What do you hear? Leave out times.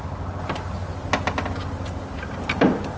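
Light metallic clicks and taps of a custom strut brace's rods and bolts being handled and fitted.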